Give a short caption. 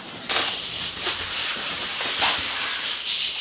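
Building work: a run of knocks, taps and clatter from hand tools and materials.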